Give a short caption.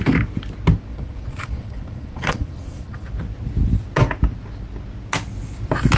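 Scattered small clicks and ticks with light scraping from hands working inside an opened laptop, handling its internal parts and connectors.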